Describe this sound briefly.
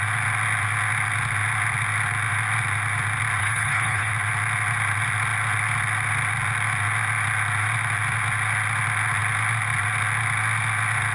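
Small single-cylinder two-stroke engine of a radio-controlled car, heard from a camera mounted on the car. It idles steadily.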